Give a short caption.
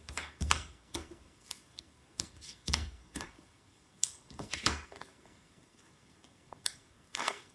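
Pieces of cardstock being handled: scattered short paper rustles, taps and clicks as they are picked up, turned over and laid down.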